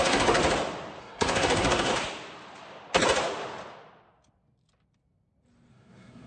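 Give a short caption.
H&K MP5K submachine gun firing 9mm on full auto.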